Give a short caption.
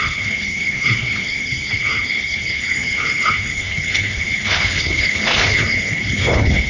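Night-time insect chorus.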